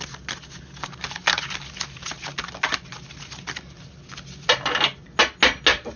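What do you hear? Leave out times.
Oracle card deck being shuffled by hand: scattered flicks, slides and slaps of card stock.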